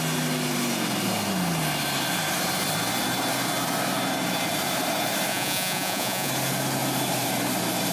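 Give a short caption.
Boeing 737-200's Pratt & Whitney JT8D turbofan engines running at taxi power, a steady jet noise with a high whine over it.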